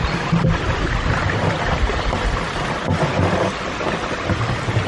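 Creek water running steadily, with a few short plastic knocks and creaks as a PVC elbow and short pipe are pushed down through the grommet in a plastic bucket lid, the loudest about three seconds in.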